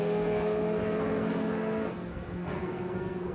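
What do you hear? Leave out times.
Škoda 130 RS race car's four-cylinder engine held at high revs through the corners, its note stepping up and down several times with gear changes and throttle.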